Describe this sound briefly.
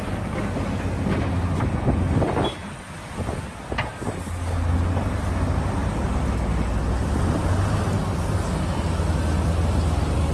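Heavy excavator's diesel engine running at work, a deep steady drone that drops and picks up again several times as the load changes. A few short knocks and clanks sound over it.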